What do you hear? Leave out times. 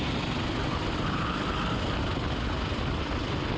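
Racing kart engine running hard at full throttle through a lap, heard onboard over a dense rush of noise.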